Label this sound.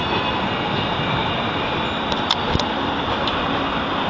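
street traffic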